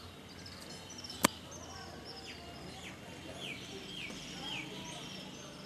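Small birds chirping, with many short repeated chirps and a run of quick falling notes about twice a second through the middle, over a steady low background hum. A single sharp click about one and a half seconds in.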